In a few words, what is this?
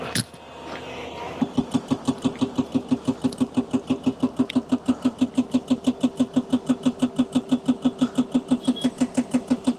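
car engine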